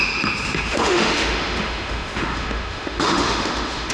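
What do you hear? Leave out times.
Tennis balls struck by rackets and bouncing on an indoor hard court.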